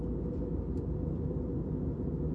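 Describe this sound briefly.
Steady low cabin rumble inside an Airbus A320neo, from its CFM LEAP-1A engines and the airflow past the fuselage, holding an even level throughout.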